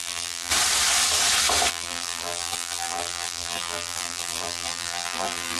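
Hot oil tempering of mustard seeds, dals, nuts and chillies sizzling in a nonstick wok as lemon juice is stirred in with a spatula, the spatula knocking against the pan about once a second. The stove has been switched off, and the sizzle slowly dies down.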